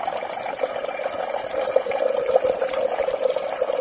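Water running steadily from a tap into an aluminium cooking pot, filling it.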